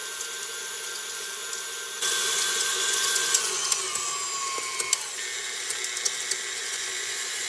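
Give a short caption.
KitchenAid Artisan stand mixer motor and gearbox running with a steady whine while beating cookie dough.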